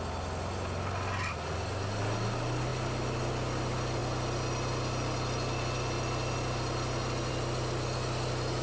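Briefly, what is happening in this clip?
Kohler 17 hp diesel engine on a Wood-Mizer LT15 sawmill running.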